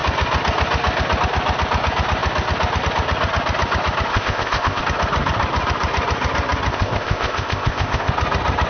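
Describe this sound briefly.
Kubota RT140 walking tractor's single-cylinder diesel engine chugging in a fast, even beat as it hauls a loaded trailer through a muddy paddy on steel cage wheels.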